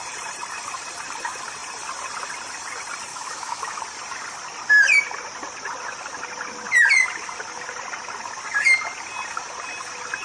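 Jungle ambience: a steady chorus of insects, with a bird giving three loud, short sweeping calls about two seconds apart.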